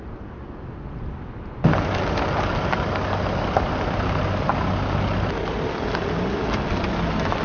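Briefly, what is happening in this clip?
Car engines running at low speed in a car park, with people talking in the background. The sound cuts abruptly several times between short takes.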